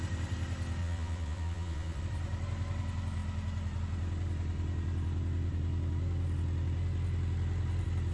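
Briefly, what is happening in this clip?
Honda CB1100's air-cooled inline-four engine idling steadily, just restarted on fresh oil after an oil and filter change.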